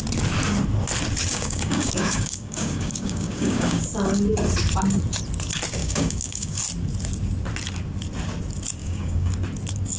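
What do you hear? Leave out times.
Hands crinkling and tearing open a small paper surprise-toy wrapper, a run of light irregular crackles with short rips.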